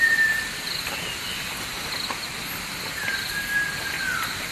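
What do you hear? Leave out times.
Malabar whistling thrush singing.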